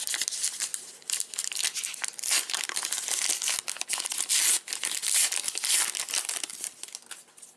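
Plastic wrapper of a baseball-card pack being torn open and crinkled by hand, a continuous run of crackly rustling that eases off near the end as the cards come out.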